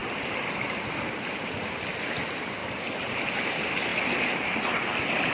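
Steady rush of moving water, with no distinct splashes.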